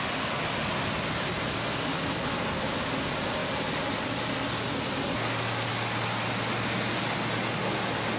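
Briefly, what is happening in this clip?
High-pressure water jets of a touchless automatic car wash blasting a car: a loud, steady hiss of spray.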